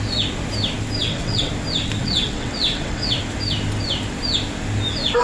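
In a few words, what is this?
rooster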